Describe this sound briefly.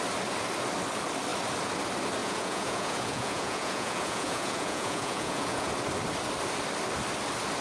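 River rapids: fast water pouring over a rock drop into foaming white water, a loud, steady rush.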